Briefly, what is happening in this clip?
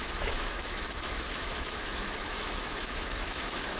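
Wind buffeting a phone's microphone on an exposed mountain pass.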